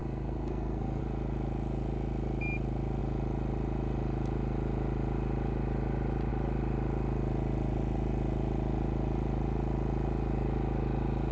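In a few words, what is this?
generator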